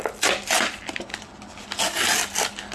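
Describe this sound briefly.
Packaging of an instant noodle bowl being torn and crinkled open: the wrapping peeled off.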